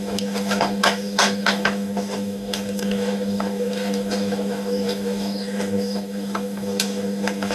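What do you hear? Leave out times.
Sharp clicks and knocks from hands handling the plastic case of an A4Tech computer keyboard being taken apart.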